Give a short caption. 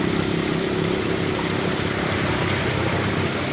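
Water running in a small stream, a steady rush.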